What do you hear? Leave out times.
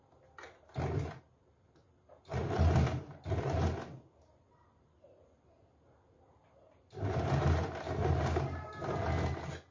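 Sewing machine stitching in short start-stop runs, sewing down a folded hem over lace trim.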